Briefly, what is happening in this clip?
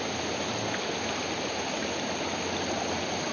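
Steady rush of water running in a small stream.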